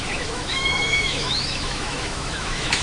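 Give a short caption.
Wild birds chirping and calling in many short, quick-sweeping notes.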